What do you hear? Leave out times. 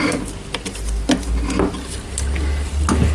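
Irregular small clicks, taps and scrapes of a steel screwdriver prying at the trigger switch inside the plastic housing of a cordless impact driver, with the housing knocking on the bench.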